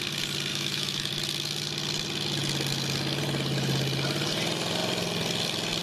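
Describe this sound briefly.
Flathead Ford V8 in a 1949 Ford 8N tractor running steadily under heavy load as it drags a pulling sled.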